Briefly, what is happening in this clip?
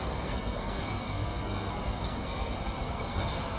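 Steady outdoor background noise: a continuous low rumble with an even hiss above it and no distinct events.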